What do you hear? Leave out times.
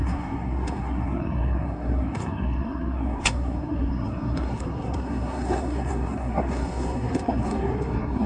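A three-wheeled golf push cart being folded by hand: a few sharp clicks from its frame joints and latches over a steady low rumble.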